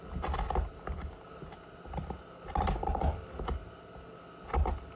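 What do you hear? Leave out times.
An Alaskan malamute gnawing on a hard chew, its teeth making irregular crunches and clicks in clusters, with short pauses between bouts.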